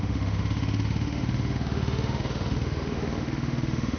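An engine idling with a steady, rapid low pulsing, over the hiss of rain falling on a wet road.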